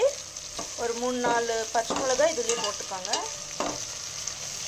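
Slotted steel spatula stirring and scraping fried onions, coriander and mint around a stainless steel pot, with squeaky metal-on-metal scrapes and a few sharp knocks against the pot, over the steady sizzle of the frying oil.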